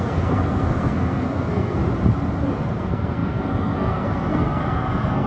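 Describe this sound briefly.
Freight train on the station tracks: a diesel locomotive's steady engine hum over the continuous rumble of wagons rolling past.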